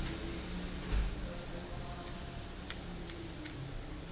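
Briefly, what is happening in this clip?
Hands fitting a foam windscreen onto a clip-on lavalier microphone, handling noise.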